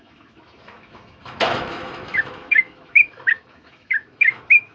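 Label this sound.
bulbul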